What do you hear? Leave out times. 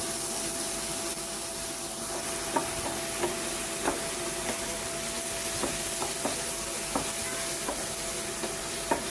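Chopped onions and curry leaves sizzling in oil in a nonstick frying pan while a wooden spatula stirs them.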